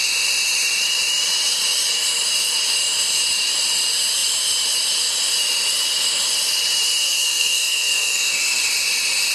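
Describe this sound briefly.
Air-acetylene turbo torch flame burning steadily on a copper refrigerant line joint being heated for brazing: a loud, even hiss with a steady high whistle.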